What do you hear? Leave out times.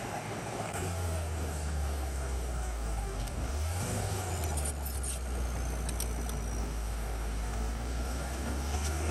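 Heavy diesel earthmoving machinery running under changing load.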